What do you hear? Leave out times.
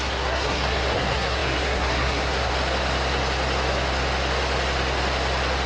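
Diesel engines of parked fire trucks running steadily, a deep hum under a constant loud rush.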